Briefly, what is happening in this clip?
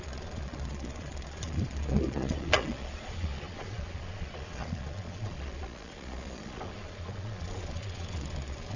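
Steady low rumble of a small vehicle rolling slowly over cracked asphalt.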